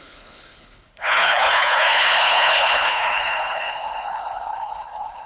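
A long, breathy hiss begins abruptly about half a second in and fades slowly over four seconds, ending just before the close.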